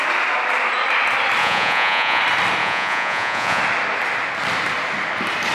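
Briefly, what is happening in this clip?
Players and spectators calling and shouting in an echoing sports hall, with a volleyball being struck and thudding at intervals throughout.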